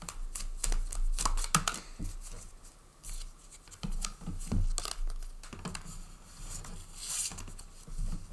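Tarot cards being shuffled and handled close to the microphone: uneven flurries of quick clicks and scrapes of card against card.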